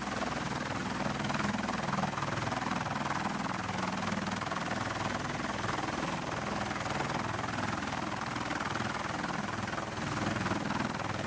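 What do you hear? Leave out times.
Bell Boeing MV-22 Osprey tiltrotor on the ground in helicopter mode, its two turboshaft engines and proprotors running steadily at a loud, even level.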